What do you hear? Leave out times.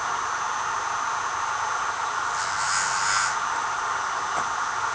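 Jool Tool rotary sharpening system running steadily, with steel pressed against its spinning abrasive disc in grinding passes.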